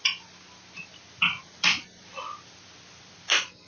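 Keystrokes on a computer keyboard: a handful of short, sharp clicks spaced unevenly as code is typed, over a faint low hum.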